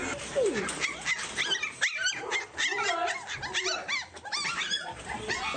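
Several toy poodle puppies yipping and barking in a quick run of short, high calls, starting about half a second in.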